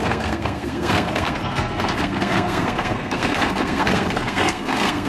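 Brown paper shopping bag being rummaged and crinkled, an irregular run of papery crackles and rustles.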